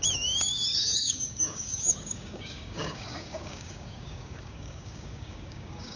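A baby macaque's shrill, wavering squeals, loud for about a second and then trailing off by about two seconds in.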